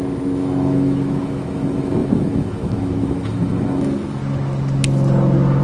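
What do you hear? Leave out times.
A motor vehicle's engine running close by.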